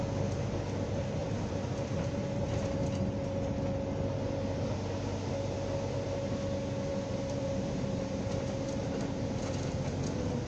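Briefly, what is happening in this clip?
Volvo B9TL double-decker bus under way, heard from the upper deck: its diesel engine and transmission running with whining tones that slide in pitch as it changes speed.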